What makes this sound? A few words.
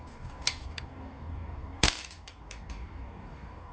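airsoft rifle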